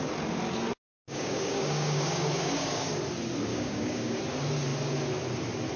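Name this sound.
race car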